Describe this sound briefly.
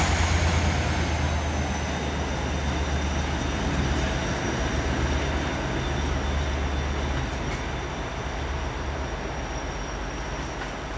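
A Class 57 diesel locomotive hauling a train of tank wagons.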